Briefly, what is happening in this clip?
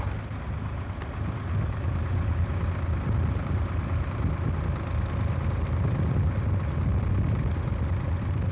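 Tractor engine running steadily: a continuous low rumble.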